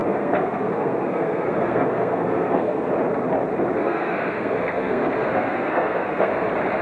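Freight cars rolling along yard track: a steady rolling rumble with a couple of faint clicks from the wheels and couplers.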